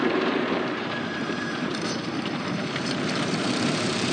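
Water spray and machinery of a tunnel car wash working over a truck, heard from inside the cab as a steady rushing noise.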